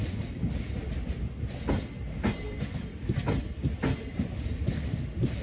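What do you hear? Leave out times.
Thameslink Class 700 electric multiple unit moving past on the track, with a steady low rumble and wheels clicking irregularly over rail joints and pointwork.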